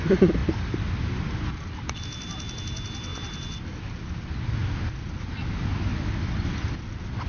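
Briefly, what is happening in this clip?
Outdoor noise on the microphone.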